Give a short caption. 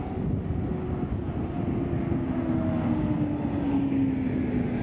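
Large diesel coach buses and road traffic passing close by. The engines run with a steady low hum that swells and falls as vehicles go past.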